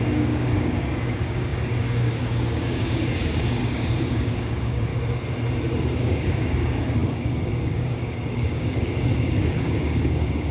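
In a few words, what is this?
train engine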